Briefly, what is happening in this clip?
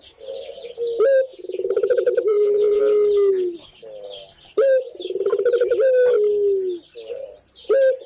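A caged tekukur (spotted dove) cooing: repeated long, wavering coo phrases.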